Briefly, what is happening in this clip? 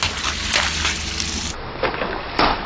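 A car tyre rolls slowly over a block of floral foam stuck with wooden skewers, and the skewers crack and snap under the wheel over a steady low rumble from the car.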